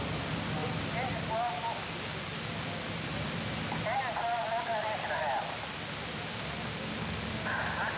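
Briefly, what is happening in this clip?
Steady rumble and hiss of fire engines running at a fire scene.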